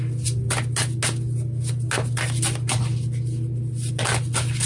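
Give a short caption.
A tarot deck being shuffled by hand.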